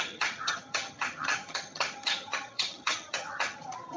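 Hand claps in a steady rhythm, about four a second, stopping shortly before the end, with faint children's voices under them.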